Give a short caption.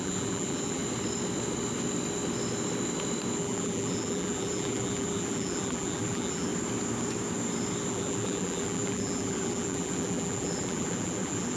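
Night-time insect chorus: crickets trilling in one continuous high steady tone.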